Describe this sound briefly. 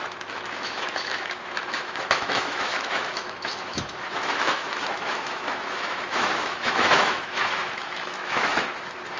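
Plastic shipping packaging and a clear polybag rustling and crinkling in the hands as a package is opened and a garment pulled out.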